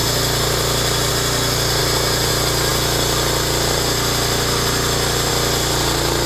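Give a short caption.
Norwood LM29 portable band sawmill's engine running steadily at a constant speed, driving the band blade, with no change in pitch or level.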